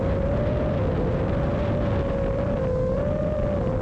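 Onboard sound of a 5-inch FPV quadcopter: its brushless motors and propellers whining at one steady pitch that wavers slightly up and down with the throttle, over wind buffeting on the GoPro's microphone.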